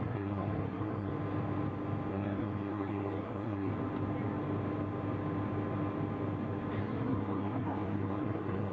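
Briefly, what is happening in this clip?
GoldenPass Panoramic electric train running on the track, heard from the front passenger seats inside the car: a steady hum of motors and wheels over an even rolling noise, with a few faint ticks.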